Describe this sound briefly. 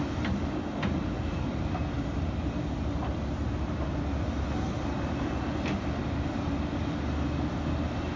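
Liebherr 974 crawler excavator working under load: a steady diesel engine drone with hydraulic noise, and a few sharp knocks as the bucket works the coal.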